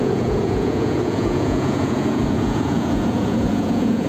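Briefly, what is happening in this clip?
Heavy container truck (a tractor unit hauling shipping containers) driving past, its engine and road noise loud and steady, with the pitch slowly falling.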